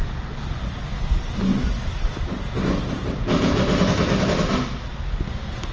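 A 14-inch, 3 hp electric chop saw running over a steady low rumble, with a louder stretch of about a second and a half a little past the middle.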